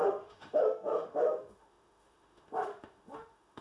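A dog barking: four quick loud barks in the first second and a half, then two more about a second later, followed by a few short sharp clicks near the end.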